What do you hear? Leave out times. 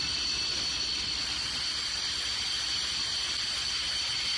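Automatic sticky-hook assembly machine running.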